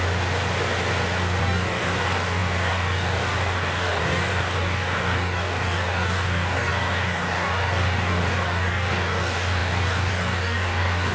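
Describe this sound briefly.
Loram rail grinder passing at work: the steady grinding of its rotating stones on the rail over the low drone of its diesel engines.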